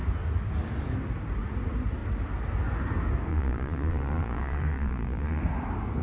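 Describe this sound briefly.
Jet airliner climbing away just after takeoff: a steady low engine rumble that slowly fades as it recedes.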